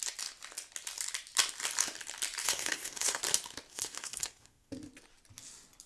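A Pokémon TCG booster pack's shiny foil wrapper being torn open and pulled apart by hand: dense crinkling and crackling of the foil for about four and a half seconds, then dying down to a few quieter rustles.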